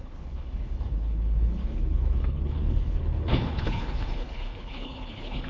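A car's engine and road rumble, recorded from inside the vehicle by a dashcam, with a sudden louder noise about three and a half seconds in.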